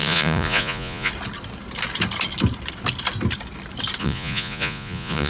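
Car keys jangling: a run of irregular small metallic clicks and rattles as she gets ready to drive off.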